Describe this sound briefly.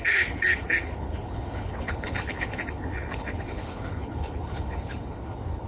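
Duck quacking.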